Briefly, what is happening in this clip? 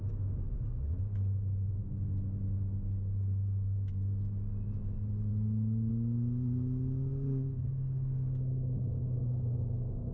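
Ford Fiesta ST180's turbocharged 1.6 EcoBoost four-cylinder, fitted with an ITG intake and a 3-inch Gravity Performance exhaust, heard from inside the cabin during a track lap.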